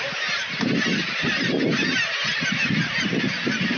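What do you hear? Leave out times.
A colony of black-legged kittiwakes calling continuously overhead in a dense, overlapping chorus, with irregular low rumbles underneath.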